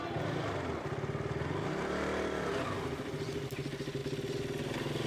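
Small engine revving up and back down about one and a half seconds in, then running at a steady idle with a quick, even firing beat.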